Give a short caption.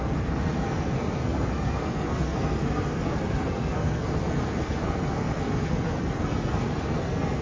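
Fairbanks-Morse 240 hp stationary diesel power-plant engines running at a steady speed, a loud, even mechanical din that does not change.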